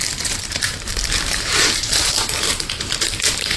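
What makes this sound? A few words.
plastic packaging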